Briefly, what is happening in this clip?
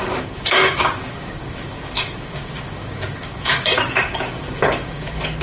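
Irregular clicks, taps and knocks of hands and tools working on an electric scooter's handlebar, plastic and metal parts knocking against each other, a few sharper clicks among them.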